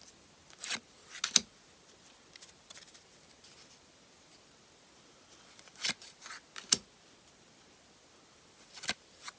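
Topps Bundesliga trading cards being flicked through by hand, cards slid off the stack one at a time: short card-on-card swishes and snaps in three brief clusters, about half a second in, around five and a half to six and a half seconds in and near the end, with quiet between.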